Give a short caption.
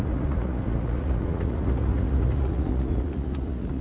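Fiat Punto II's 1.2-litre eight-valve four-cylinder petrol engine running steadily with tyre and road noise, heard from inside the cabin while driving.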